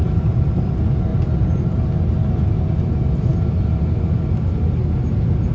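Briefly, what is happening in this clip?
Cabin noise inside a Boeing 777 airliner descending on approach: a loud steady low rush of engine and airflow, with a few faint steady whining tones on top. It grows a little louder in the last stretch.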